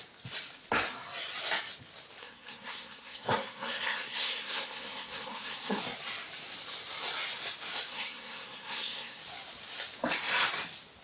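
Kitchen knife cutting a block of butter into cubes on a plastic cutting board: soft rustling and scraping, with a few sharp knocks of the blade against the board, four of them, spread over the clip.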